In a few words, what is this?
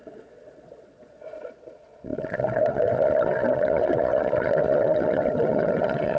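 scuba regulator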